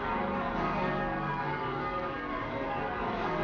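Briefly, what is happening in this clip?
Change ringing on a ring of twelve church bells, tenor 28-2-16 cwt in C#. Each row sounds as a quick run down the scale.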